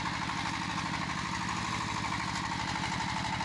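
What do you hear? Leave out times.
Korean-made single-cylinder diesel engine of a Cambodian 'tang-tang' farm machine running steadily, getting gradually louder.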